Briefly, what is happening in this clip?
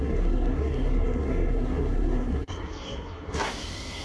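Air ride suspension raising the car.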